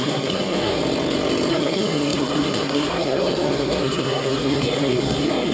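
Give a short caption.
Chainsaw running steadily and without a break, its pitch shifting slightly now and then.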